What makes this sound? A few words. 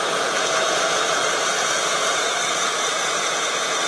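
vacuum cleaner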